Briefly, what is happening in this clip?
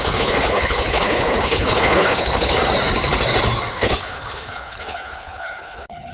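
Kintetsu electric trains passing at speed, wheels clattering over the rail joints.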